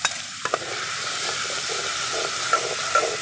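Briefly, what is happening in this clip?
Spiced marinade masala sizzling in hot oil in a kadai while a spoon stirs it, clicking and scraping against the pan now and then.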